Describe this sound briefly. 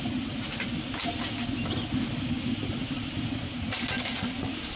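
Light clicks and knocks of metal cooking pots and utensils.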